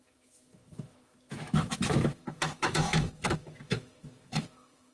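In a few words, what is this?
handling noise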